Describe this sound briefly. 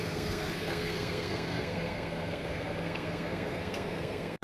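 A fire hose spraying water onto a burning car over the steady drone of a running fire engine, with men's voices talking at times.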